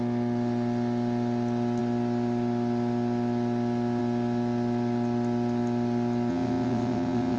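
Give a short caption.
Steady electrical hum of medium-voltage substation equipment: one low tone with a stack of evenly spaced overtones, typical of mains hum from energised switchgear and transformer.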